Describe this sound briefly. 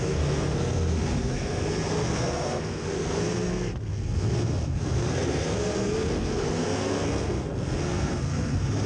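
Demolition derby car's rear-mounted V8 engine revving up and falling back again and again, heard from inside the stripped car.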